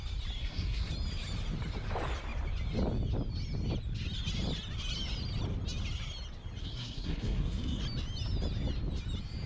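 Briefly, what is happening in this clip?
A large flock of seagulls calling constantly, many overlapping cries, while working a school of baitfish. Wind rumbles steadily on the microphone underneath.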